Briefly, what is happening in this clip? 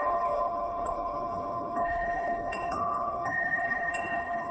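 Wind chimes ringing at irregular intervals, their struck tones ringing on and overlapping, over a soft steady rushing noise.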